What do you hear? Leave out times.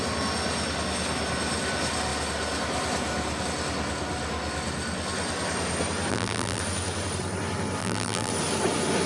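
WDP4D diesel-electric locomotive, with a 16-cylinder two-stroke EMD 710 engine, approaching and passing close by under power.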